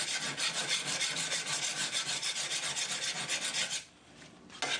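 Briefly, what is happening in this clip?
Hand file draw-filing a 5160 leaf-spring steel sword blade.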